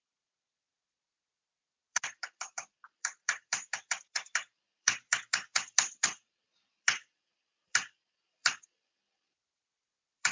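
Computer keys being pressed in a quick run of clicks for about four seconds, then four single clicks spaced further apart, stepping a slide presentation forward.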